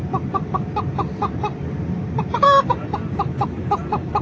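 A person imitating a clucking hen: a rapid string of short clucks, about four a second, broken by one louder squawk about two and a half seconds in. Under it runs the steady drone of an airliner cabin.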